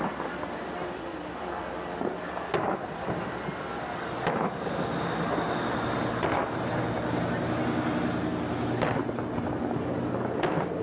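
Aerial fireworks bursting overhead: about eight sharp bangs, one to three seconds apart, over steady background noise.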